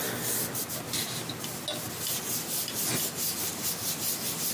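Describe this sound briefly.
Cloth rubbing back and forth on the copper base of a CPU heatsink in faint, quick, regular strokes: the contact surface being wiped clean with rubbing alcohol before thermal paste is applied.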